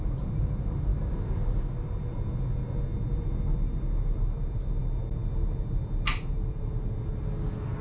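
Electric train running along the track, heard from inside the driver's cab: a steady low rumble with faint steady whines above it, and one brief sharp high-pitched sound about six seconds in.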